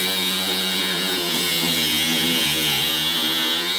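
Milwaukee M18 Fuel cordless angle grinder cutting steel, a loud high motor whine whose pitch wavers as the disc bites. It cuts off abruptly at the end.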